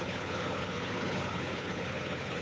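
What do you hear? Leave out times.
Sonalika DI-50 RX tractor's diesel engine running steadily as the tractor drives through a flooded, muddy paddy field.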